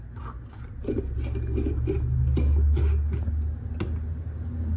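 Light clicks and taps of a spoon and spice containers being handled over a steel platter, about seven scattered over a few seconds, over a low steady hum.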